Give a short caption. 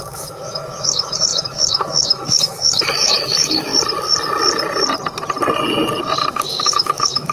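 Graceful prinia singing.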